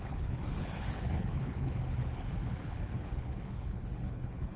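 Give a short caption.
Road traffic at a busy city intersection: engines and tyres of passing vehicles.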